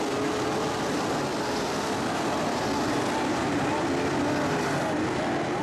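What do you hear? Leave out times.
A pack of IMCA Modified dirt-track race cars running at racing speed, their V8 engines blending into one loud, steady sound, with engine pitch rising and falling as cars go through the turns.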